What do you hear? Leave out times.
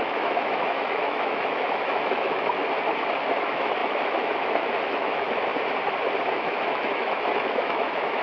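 Small waterfall splashing down a rock face into a shallow pool: a steady sound of falling water with no let-up.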